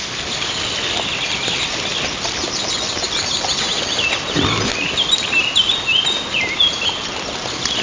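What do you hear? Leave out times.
Songbirds singing and calling from the forest edge: many short chirps and trills overlapping throughout, over a steady outdoor hiss.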